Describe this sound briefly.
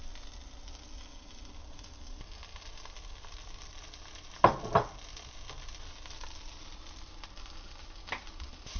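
Egg-battered pollock fillets sizzling as they pan-fry in oil, with a few sharp knocks and clinks now and then.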